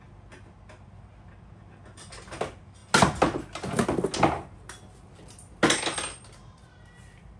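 Metal tools clanking and rattling as they are handled: a few brief clatters about two seconds in, a longer run of clanks from about three seconds, and another short clatter about five and a half seconds in.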